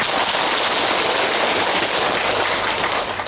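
A large audience applauding, steady for a few seconds and dying away near the end.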